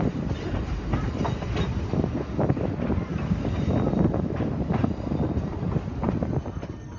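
Passenger railroad coach rolling along the track, heard from its open side: a steady rumble of wheels on rail with frequent clacks and rattles.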